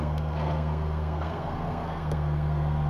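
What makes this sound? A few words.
excavator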